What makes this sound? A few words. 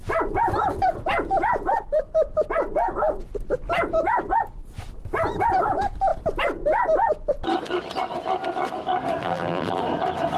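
chick, puppy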